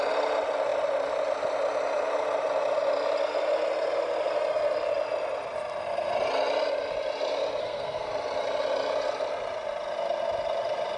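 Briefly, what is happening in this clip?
Radio-controlled scale model Volvo L250G wheel loader running: a steady mechanical whine from its motors, with the pitch rising and falling several times as it drives and works its bucket.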